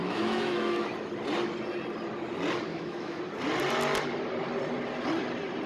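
Monster truck engine revving up and down as the truck drives across the dirt, echoing around a large enclosed stadium.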